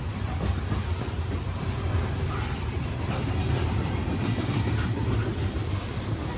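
A string of Norfolk Southern open-top hopper cars rolls past close by: a steady low rumble of steel wheels on rail, with scattered clicks and clacks.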